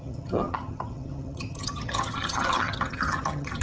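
Creamy chocolate-drink mixture trickling from a plastic funnel into a plastic popsicle mold, a run of small drips and splashes in the second half.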